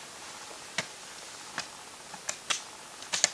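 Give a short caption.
Footsteps and trekking-pole taps on a wooden log ladder.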